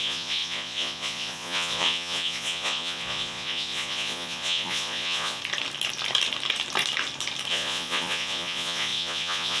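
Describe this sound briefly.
Small whole tinapa fish frying in shallow hot oil in a wok: a steady sizzle with many small pops and crackles throughout.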